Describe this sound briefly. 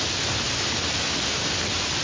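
Rain falling in a steady, even hiss, with a few faint ticks of drops.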